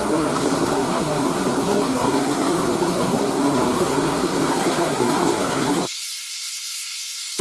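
River water rushing steadily around rocks. The rush cuts out abruptly for about a second and a half near the end, leaving only a faint hiss, then comes back.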